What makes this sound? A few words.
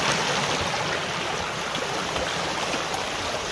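stream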